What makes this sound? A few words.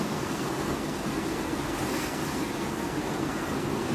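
fire hose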